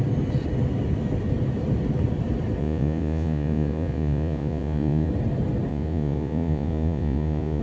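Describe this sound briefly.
Airliner cabin noise in flight: the steady low roar of the jet engines and airflow heard from a window seat, with a few faint steady hum tones above it.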